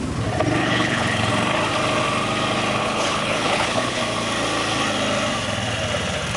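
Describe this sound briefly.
Terralander 800 quad bike's engine running at low trail speed, its revs rising and falling over and over as it picks its way along a muddy track, with other ATV engines close by.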